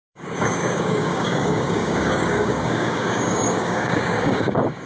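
Steady rumble of road traffic, with a few knocks near the end before it drops off sharply.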